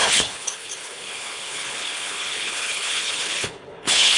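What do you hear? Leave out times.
Hitbox HBC45 IGBT plasma cutter cutting steel.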